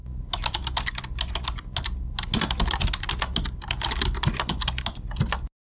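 Computer keyboard typing: a quick, irregular run of key clicks over a low hum, starting suddenly and cutting off abruptly near the end.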